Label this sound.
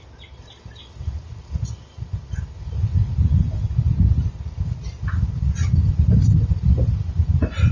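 microphone rumble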